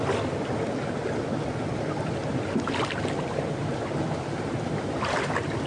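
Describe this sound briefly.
Steady rush of a flowing stream, with occasional splashes and sloshes from a person wading and working his hands in the water.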